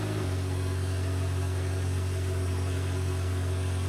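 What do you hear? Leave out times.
Toyota 1JZ-GTE twin-turbo inline-six cold-starting.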